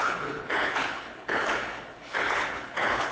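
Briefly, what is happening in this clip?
Table tennis rally.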